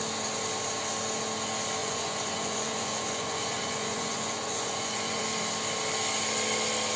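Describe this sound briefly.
Automatic CNC mini wood lathe running.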